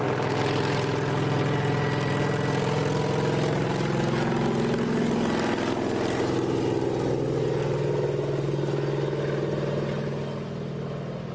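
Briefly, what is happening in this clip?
Kamov Ka-26 helicopter, its twin nine-cylinder radial piston engines and coaxial rotors running, making a pass.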